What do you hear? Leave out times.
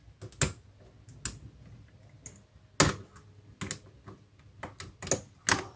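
Steel lock pick and tension wrench working the pins of a pin-tumbler lock: irregular small metallic clicks and scrapes.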